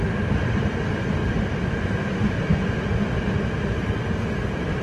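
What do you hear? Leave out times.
NS yellow electric passenger train running slowly along the platform track.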